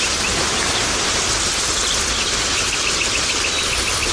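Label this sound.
animal calls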